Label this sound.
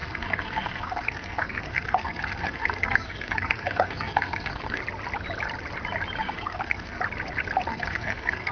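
water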